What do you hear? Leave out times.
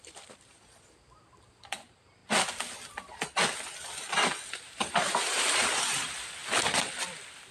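Oil palm fronds rustling and crashing as a long-poled harvesting sickle works in the crown of a tall palm, with scattered sharp knocks.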